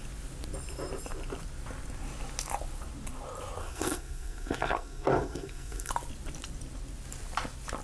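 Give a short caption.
A person chewing and biting into snack food close to the microphone, with many small crunches and clicks.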